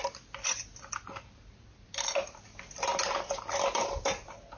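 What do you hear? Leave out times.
A die-cast scale model tractor-trailer and its container box being handled: irregular small clicks and light knocks of plastic and metal parts.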